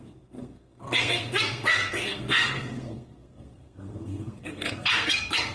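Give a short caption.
Two small dogs play-fighting, growling and barking in three bouts.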